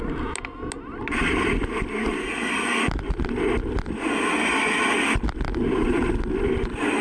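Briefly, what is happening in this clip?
Mountain bike riding fast along a dirt trail, heard through a bike- or helmet-mounted action camera: heavy wind buffeting on the microphone and tyres rolling over dirt, with a few sharp knocks and rattles from the bike early on.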